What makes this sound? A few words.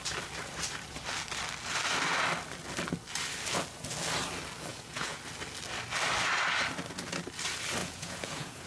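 sponge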